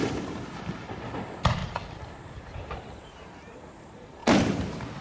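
Aerial firework shells bursting overhead: a loud boom at the start and another about four and a half seconds in, with a smaller, sharper bang about one and a half seconds in, each trailing off briefly.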